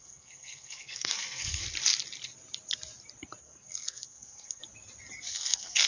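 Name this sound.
dry grass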